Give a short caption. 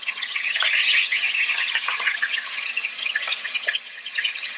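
Tri-tip roast searing in hot oil and butter in a cast iron skillet.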